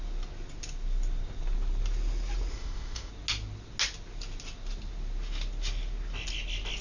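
Small metal clicks and taps from the die jaws of a ratchet crimping tool as they are unscrewed with a hex key and removed, with two sharper clicks a little past the middle.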